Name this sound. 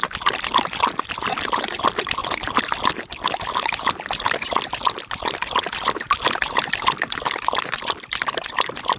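pouring water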